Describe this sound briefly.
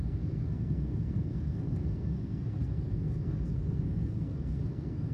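Steady low rumble of engine and airflow noise inside the cabin of a Boeing 747-8 on final approach with its flaps extended.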